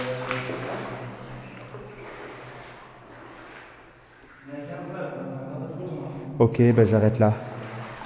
Moyeuvre-Grande, France - Asphyxiant tunnel
In the underground iron mine of Moyeuvre-Grande, walking towards the flooded part of the mine. There's a very-very strong lack of oxygen (16,4% to 15%). It's dangerous and you can hear me walking like a galley slave, with high difficulties to breathe. We know that we have no more than 10 minuts to verify the entrance of the called Delivrance tunnel, just because of the lack of oxygen. We encountered a defeat because we would need a boat. But a boat would mean more than 20 minuts, it's impossible, death would be near. The bip you hear is the oxygen detector and the level is so dreadful that we made a shut-down on the automatical alarm - it would be shouting everytime. It was, for sure, a critical incursion in this part of the mine. Finally, it took us 12 minuts to verify the impossibility to go beyond the asphyxiant gas district. Recorded binaural in a extremely harsh period, sorry that this recording is not perfect.
10 December 2016